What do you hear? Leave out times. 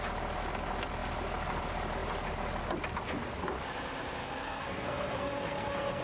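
Fishing boat's engine and deck hauling gear running at sea, with rope working over a roller. The sound changes abruptly several times, with a steady low hum in some stretches and clicking and knocking in others.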